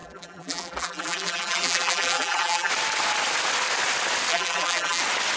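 A large audience applauding. The clapping starts about a second in, quickly swells, and then holds steady.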